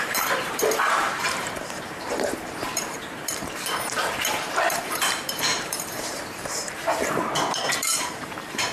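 Metal spoon clinking and scraping against a ceramic plate as soup is eaten. Several short cries sound in the background, loudest about a second in and again near the end.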